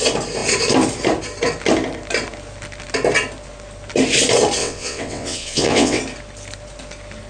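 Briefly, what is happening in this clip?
Wooden spatula scraping and knocking against a metal pot in irregular clatters as pan-fried potatoes are scooped out onto a plate.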